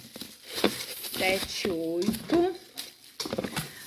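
Clear plastic bags on polycarbonate cups crinkling and rustling as the wrapped cups are lifted and handled, with scattered light clicks and knocks.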